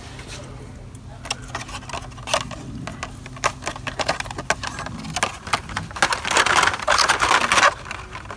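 Hot Wheels blister-pack cards clicking and rattling against each other and their metal peg hooks as a hand flips through them. Scattered clicks at first, then a dense run of clattering near the end.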